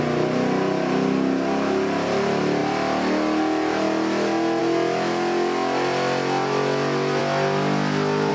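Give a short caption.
Chevrolet LS3 376-cubic-inch V8 crate engine on an engine dynamometer.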